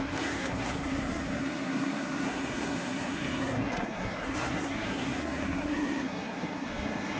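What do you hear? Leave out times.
Kubota B21's three-cylinder diesel engine running while the backhoe bucket is moved on its hydraulics; a steady hum drops out and comes back a few times as the hydraulic load changes.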